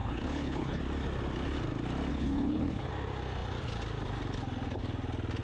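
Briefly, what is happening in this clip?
KTM 350 enduro motorcycle's four-stroke single-cylinder engine running under constantly changing throttle, its note rising and falling.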